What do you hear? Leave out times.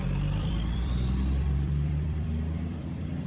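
Kenworth cabover's turbo diesel engine running under load, heard from inside the cab.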